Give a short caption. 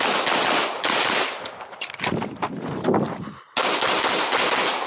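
Close, loud pistol shots from a semi-automatic handgun fired in quick strings of several rounds, with short breaks between the strings as the shooter moves from one shooting position to the next.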